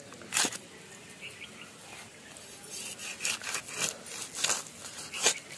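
A large knife cutting a murrel fish into steaks on a wooden stump block: one sharp stroke about half a second in, then a run of about six short strokes in the second half.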